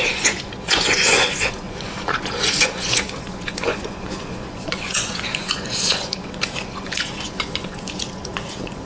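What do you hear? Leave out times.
A person slurping and chewing spicy instant noodles, with wet mouth sounds and irregular short smacks and slurps.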